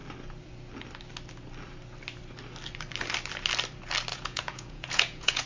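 Crinkling of a plastic snack wrapper being handled, a run of sharp crackles starting about halfway in.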